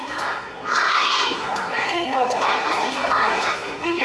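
A group of young children's voices talking and calling out, several at once.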